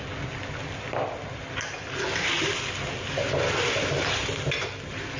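Metal spatula stirring a sauce in a wok, sloshing and scraping through the liquid, with a few sharp clinks of the spatula against the pan.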